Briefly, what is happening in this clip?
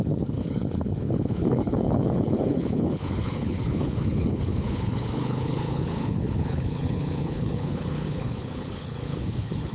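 Italika DM 150 dirt bike's single-cylinder engine running and revving as the bike is ridden through shallow lake water, with water splashing at the wheels.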